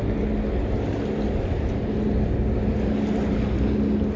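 Steady low motor hum with a low rumble of wind on the microphone.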